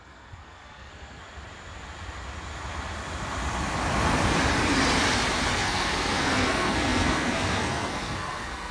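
A Class 458 electric multiple unit passing through a station at speed without stopping: its wheel-on-rail noise builds as it approaches, is loudest for a few seconds as it goes by, then fades.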